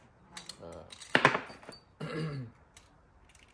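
Small metal carburetor parts clicking and clinking as they are handled during a jet change, with a louder metallic clatter about a second in.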